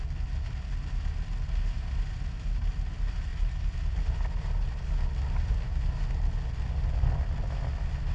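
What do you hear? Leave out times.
Chevrolet Blazer driving on a wet road, heard from inside the cab: a steady engine and tyre rumble with a low hum.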